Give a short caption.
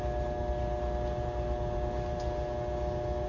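Steady electrical hum, several even tones over a low rumble.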